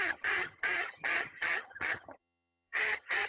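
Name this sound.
duck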